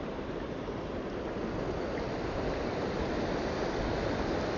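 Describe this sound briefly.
River water rushing: a steady, even noise that grows slowly louder.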